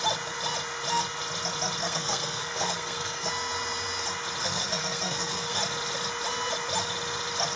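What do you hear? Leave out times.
Desktop CNC engraver running a job.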